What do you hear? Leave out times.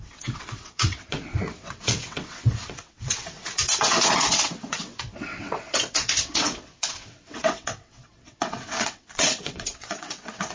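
A boombox being taken apart by hand: irregular clicks, knocks and rattles of its parts being handled and pried apart, with a few longer scraping stretches.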